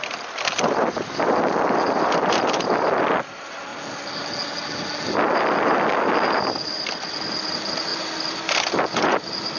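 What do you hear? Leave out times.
Wind buffeting the microphone of a camera on a moving bicycle, rising and falling in gusts.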